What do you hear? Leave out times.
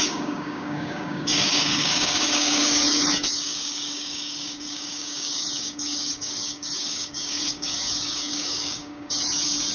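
DeVilbiss GTi Pro compressed-air spray gun hissing as it sprays 2-pack base coat.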